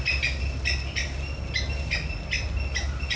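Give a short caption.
Three-striped palm squirrel giving its chip call.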